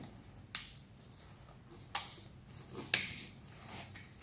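Sharp plastic clicks and rustling from a Bosch Aerotwin flat wiper blade being handled while its rubber is replaced: three distinct clicks, the loudest about three seconds in, with softer handling noise between.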